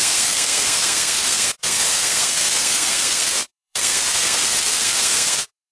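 Television static hiss: a loud, even rush of white noise, broken by two brief dropouts about one and a half and three and a half seconds in, that cuts off abruptly about five and a half seconds in.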